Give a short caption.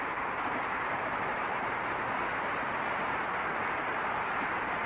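Steady, even noise of road traffic: cars and their tyres running over a bridge deck.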